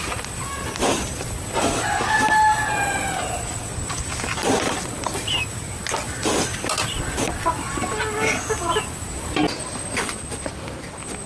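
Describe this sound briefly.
Metal serving spoon clinking and scraping against bowls and plates as rice is dished out. Chickens call in the background.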